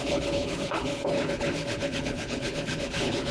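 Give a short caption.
Small stiff-bristled hand scrub brush scrubbing a white gas stove top around a burner, working a paste of baking soda, hydrogen peroxide and Dawn dish soap in rapid back-and-forth strokes.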